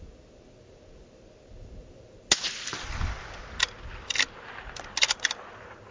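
A single shot from a Ruger American Gen II bolt-action rifle in .223 Remington about two and a half seconds in, its report trailing off over a few seconds, followed by a quick run of sharp clicks.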